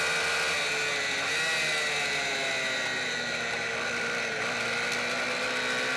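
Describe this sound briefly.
Onboard sound of a small MiniGP racing motorcycle's engine at speed, the revs rising and falling again and again through the corners and gear changes.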